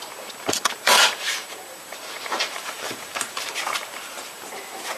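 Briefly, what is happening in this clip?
Sheet of paper being handled and folded on a cutting mat: soft rustles and light clicks.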